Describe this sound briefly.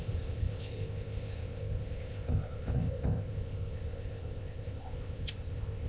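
Someone eating noodles with chopsticks from a ceramic plate: scattered light clicks of the chopsticks on the plate and chewing, over a steady low electrical hum.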